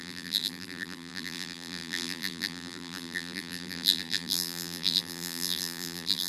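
Newborn macaque crying in rapid, irregular short high squeaks, several a second, over a steady low background hiss.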